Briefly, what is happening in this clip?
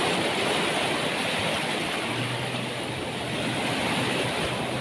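Sea surf at the shoreline: waves breaking and foamy water washing up over the sand in a steady, loud rush that swells and eases.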